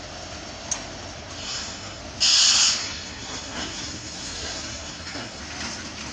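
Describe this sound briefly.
A mixed freight train passing behind a lash-up of BNSF diesel locomotives.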